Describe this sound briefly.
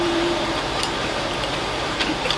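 Chopsticks clicking against ceramic bowls and a man eating rice and pickled cabbage: scattered light clicks and ticks.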